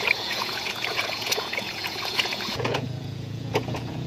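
Water sloshing and splashing as chunks of chayote are rubbed and turned by hand in a plastic basin. A little under three seconds in it stops abruptly and gives way to a low steady hum with a couple of sharp cracks.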